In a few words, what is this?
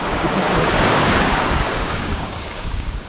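ocean waves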